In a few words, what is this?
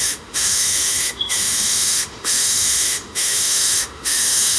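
spray paint can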